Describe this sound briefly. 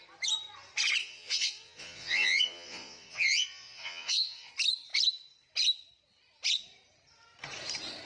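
Javan myna calling steadily.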